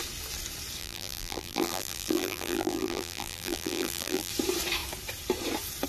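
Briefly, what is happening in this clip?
A metal ladle stirring and scraping through beef, onion and garlic frying in oil in a metal pot.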